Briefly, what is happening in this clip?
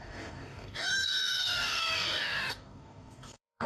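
A kitten meows.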